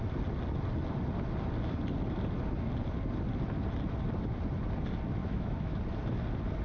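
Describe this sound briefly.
Loud, steady wind rush buffeting the microphone of a camera on a road bike descending at close to 40 mph.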